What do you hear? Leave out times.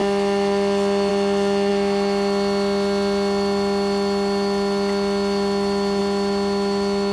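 CNC router spindle milling an aluminium plate with a small end mill: a steady pitched whine over the hiss and chatter of the cut.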